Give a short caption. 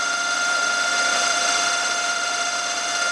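Milling machine spindle running with a carbide end mill cutting aluminium.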